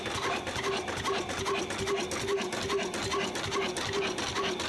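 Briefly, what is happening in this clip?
Old 22 HP Ruston & Hornsby diesel engine running steadily, driving a flour mill. It makes a fast, even mechanical clatter over a pulsing hum.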